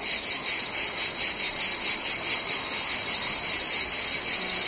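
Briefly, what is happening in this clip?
Cicadas singing: a steady, high, shrill buzz with a fast, even pulsing throb.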